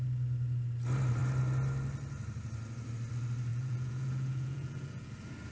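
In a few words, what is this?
truck engine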